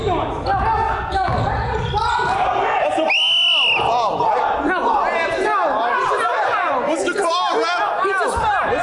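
A basketball dribbled on a hardwood gym floor while players shout and laugh, then a referee's whistle blown once in a short, steady blast about three seconds in.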